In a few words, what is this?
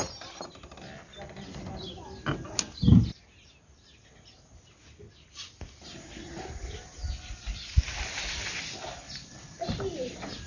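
outdoor ambience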